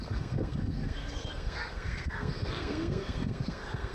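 Outdoor ambience: a steady low rumble with several short, high, arching bird calls repeated through it.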